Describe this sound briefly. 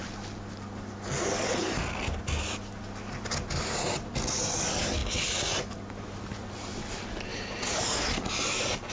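A marker scratching along the edges of plywood pieces as their outlines are traced.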